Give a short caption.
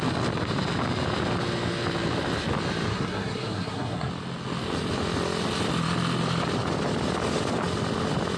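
Motorcycle engine running while riding at road speed, with wind rushing over a helmet-mounted phone microphone.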